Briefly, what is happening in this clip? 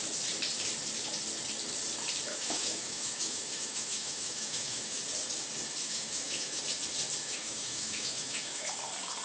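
Water running and splashing steadily, with a bright hiss and many small drips and splashes.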